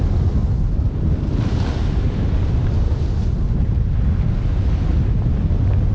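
Wind rushing over the microphone of a camera worn by a skier moving down a groomed run: a steady low rumble, with a brief brighter hiss about two seconds in.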